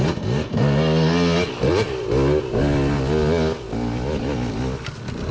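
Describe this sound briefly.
Two-stroke dirt bike engine revving up and down under load, the pitch climbing and falling again and again.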